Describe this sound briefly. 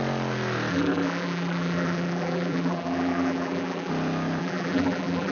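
Roller-cam small-block Chevrolet V8 race engine under hard load, heard from the cockpit, its note rising and falling in long sweeps as the car accelerates and slows through the corners.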